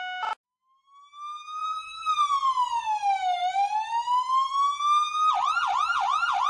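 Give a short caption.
A run of US emergency-vehicle sirens (police, ambulance, fire truck), one after another with short breaks.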